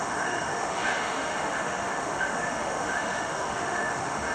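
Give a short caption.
Grade-crossing warning bell ringing steadily and evenly over a low steady background.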